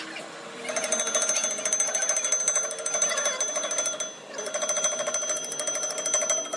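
A steel chain rattles fast and evenly against a freshly welded axle hub flange held in a lathe chuck, over a steady ringing tone. It starts about half a second in and stops briefly a little past halfway.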